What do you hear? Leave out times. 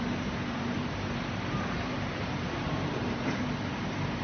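Steady low hum and rumble of aquarium machinery, such as tank pumps and filters, with an even hiss over it.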